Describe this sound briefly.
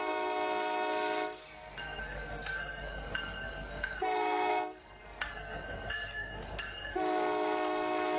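Freight train led by an EMD SD70ACe diesel locomotive passing close by, its engines and wheels rumbling steadily. Its air horn sounds two long blasts, a short one, and a final long one: the standard grade-crossing signal.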